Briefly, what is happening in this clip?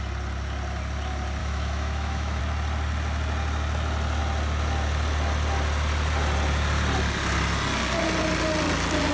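Farm tractor's diesel engine running steadily while pulling a tillage implement through the soil, growing louder as the tractor comes close.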